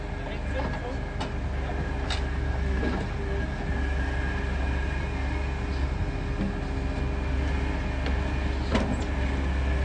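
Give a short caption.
Mini excavator's engine running steadily as it digs out a tree stump.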